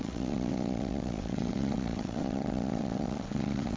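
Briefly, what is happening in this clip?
A brown tabby cat purring, resting with its eyes closed.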